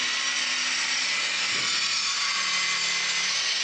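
Handheld power tool running steadily against the Suburban's steel exhaust pipe, cutting it. The sound is loud and high, stops right at the end and winds down in pitch.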